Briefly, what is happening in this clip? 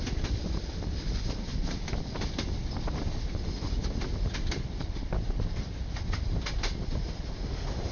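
Passenger coaches running on jointed track, their wheels clattering in an irregular clickety-clack over the rail joints beneath a steady rumble.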